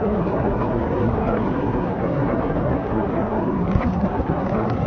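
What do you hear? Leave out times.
Specialized Rockhopper Comp hardtail mountain bike descending a rough dirt trail: a steady loud rush of tyre noise and wind over the microphone, with occasional sharp clicks and rattles from the bike over stones.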